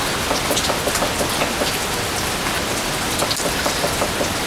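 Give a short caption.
Steady rain falling, a faint even hiss with scattered drop ticks.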